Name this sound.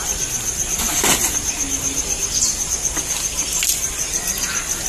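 insect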